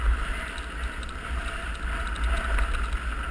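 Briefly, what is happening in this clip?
Sliding down a firm, hard-packed ski run: a continuous scraping hiss of the board or skis on the snow that swells and fades with each turn. A heavy low wind rumble on the microphone runs under it.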